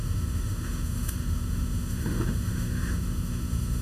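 Steady electrical mains hum with light hiss, with a few faint soft rustles as the false beard is handled.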